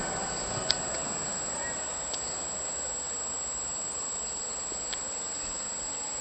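The last rumble of a firework bang fades away at the start, leaving faint insect chirring and a steady high-pitched whine. A sharp click comes about half a second in, with fainter clicks later.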